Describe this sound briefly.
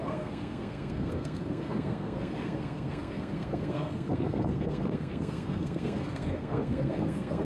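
Wind buffeting the microphone over steady ship and sea noise, with onlookers' voices faintly in the background.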